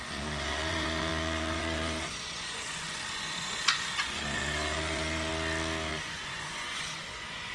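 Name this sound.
cow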